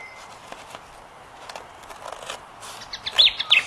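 A few faint scissor snips through folded paper, then about three seconds in a bird starts a rapid run of loud, short, falling chirps, about six a second.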